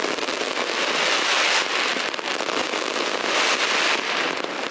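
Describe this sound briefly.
Fireworks display.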